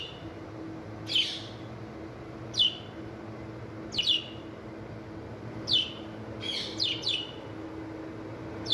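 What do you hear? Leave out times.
Pet budgerigars chirping.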